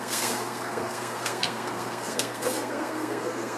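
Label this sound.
room tone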